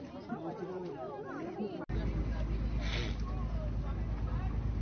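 Chatter of a group of people, then, after an abrupt cut about two seconds in, the steady low drone of a riverboat's engine with people talking over it.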